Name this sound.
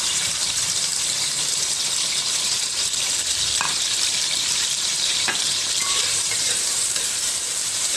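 frying onions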